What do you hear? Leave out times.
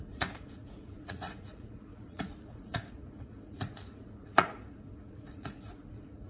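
Chef's knife slicing garlic cloves on a plastic cutting board.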